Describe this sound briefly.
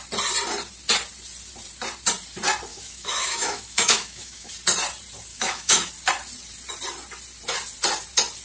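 Sliced onions sizzling in oil in a non-stick frying pan, being fried to brown, while a metal spoon stirs them with frequent sharp clicks and scrapes against the pan.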